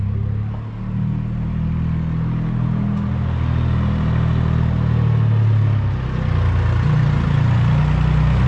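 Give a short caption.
Diesel farm tractor's engine running as it passes close by with a trailer.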